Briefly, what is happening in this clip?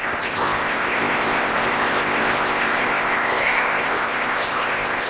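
Concert audience applauding.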